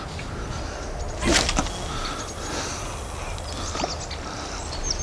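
Outdoor ambience: a steady low rumble of wind on the microphone, faint bird calls with short high chirps near the end, and one brief rustling whoosh about one and a half seconds in.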